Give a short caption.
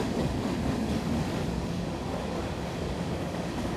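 Empty open-top coal cars of a freight train rolling past, with steady wheel-on-rail clatter.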